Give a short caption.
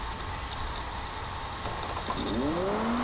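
Low hiss with faint ticking.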